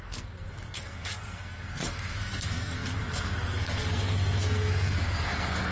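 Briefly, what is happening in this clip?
Steel shovel digging into soil.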